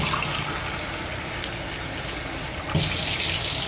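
Kitchen faucet running a steady stream of water into a drinking glass held over a stainless steel sink, the glass filling. The water gets louder and brighter about three seconds in.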